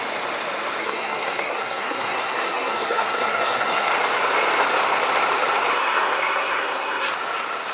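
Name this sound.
truck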